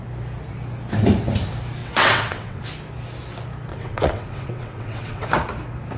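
A few knocks and clicks of things being handled: a muffled shuffle, then one sharp knock about one and a half seconds in, the loudest sound, and two lighter clicks later, over a faint steady low hum.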